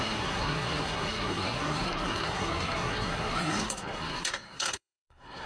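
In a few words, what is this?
hum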